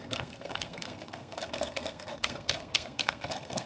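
Wire whisk beating melted almond bark coating in a glass batter bowl, its wires clicking rapidly and irregularly against the glass.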